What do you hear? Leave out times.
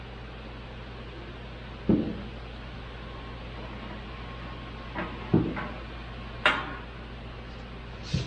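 Thin galvanized sheet steel being handled and pressed into shape on a wooden workbench.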